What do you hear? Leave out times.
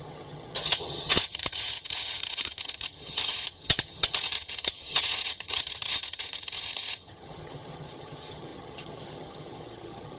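Stick arc welding on steel.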